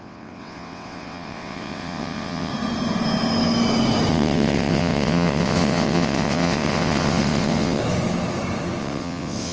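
Two coupled Stadler Regio-Shuttle RS1 diesel railcars approaching and passing at speed. The rumble of engines and wheels on the rails grows, is loudest about halfway through, then fades, with a high whine whose pitch drops slightly as the train goes by.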